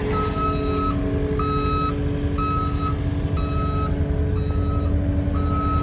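Backup alarm of a machine in reverse, six steady beeps of one pitch about a second apart, over a steadily running engine.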